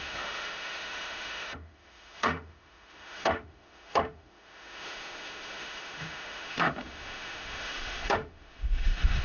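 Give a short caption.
Small hatchet chopping pork ribs into pieces on a wooden board.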